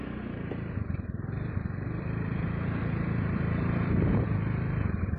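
Motorcycle engine running steadily while the bike is ridden, heard from on the bike, with a few brief louder knocks about two-thirds of the way through.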